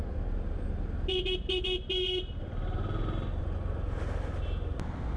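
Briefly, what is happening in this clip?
Steady low rumble of wind and engine from a moving motorcycle in traffic.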